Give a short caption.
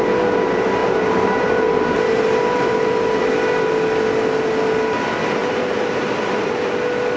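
Icebreaker engine-room machinery running.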